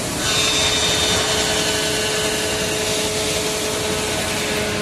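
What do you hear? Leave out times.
Machinery of an elevator guide rail planing line running, a steady noisy hiss.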